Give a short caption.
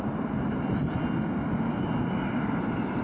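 Jet airliner passing low overhead on its landing approach: a growing engine roar with a whine that falls in pitch as it goes past.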